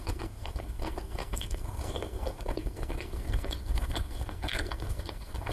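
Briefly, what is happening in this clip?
Close-miked eating sounds: chewing and crunching a hand-eaten meal of rice with squid chilli sambal, full of small wet clicks and smacks, busiest in several stretches.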